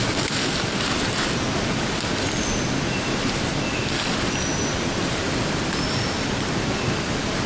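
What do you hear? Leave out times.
Dry branches being handled and broken.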